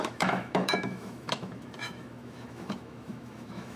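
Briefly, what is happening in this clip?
Irregular metal clinks, taps and scrapes of hand work on a motorcycle's rear brake caliper and pads, in small clusters, over a steady low hum.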